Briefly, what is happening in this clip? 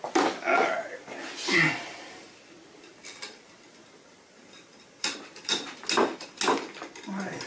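Sharp metallic clicks and clinks from handling a Hornady OAL gauge in the chamber of a bolt-action rifle.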